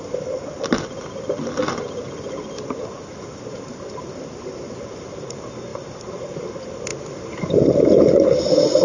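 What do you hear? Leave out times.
Underwater recording of a scuba diver breathing.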